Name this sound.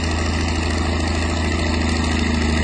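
crawler tractor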